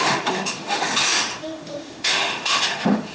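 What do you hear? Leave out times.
Dishes and cutlery clattering as a dishwasher is unloaded: a run of about seven sharp knocks and clinks, some with a short ring after.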